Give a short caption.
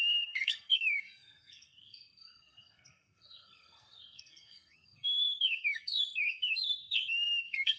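Oriental magpie-robin (kacer) singing in full voice.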